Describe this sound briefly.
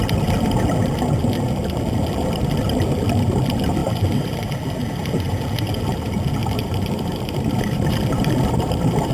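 Muffled underwater noise heard through a GoPro's waterproof housing.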